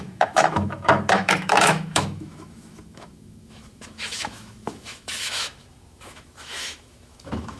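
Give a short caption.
Handling noise from a rifle and gear on a shooting bench: scattered knocks, clicks and rubbing.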